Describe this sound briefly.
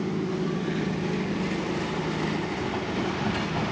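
A ZCU-20 diesel-electric locomotive running past with a steady low engine drone.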